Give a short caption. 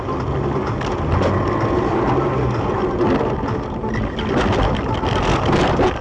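A car crash.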